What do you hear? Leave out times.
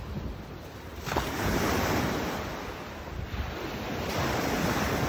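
Waves surging in and breaking into foam on a grassy bank, with wind buffeting the microphone.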